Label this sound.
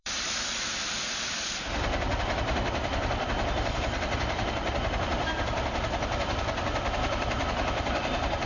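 steam engine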